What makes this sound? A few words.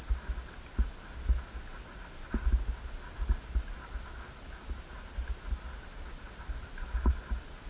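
microphone noise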